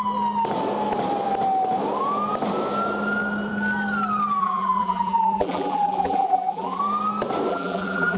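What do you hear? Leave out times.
Police siren in wail mode: one tone that climbs quickly.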